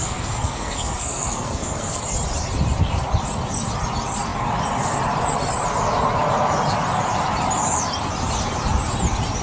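Steady rumble of road traffic, with short, thin, high bird calls sliding downward several times over it. A few soft low thumps come about two and a half seconds in.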